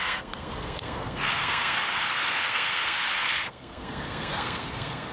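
Pocket bellows, a thin metal blow tube, hissing as breath is blown through it into a smouldering twig fire to feed it oxygen. One blow ends about half a second in; a second, longer blow follows and lasts about two seconds.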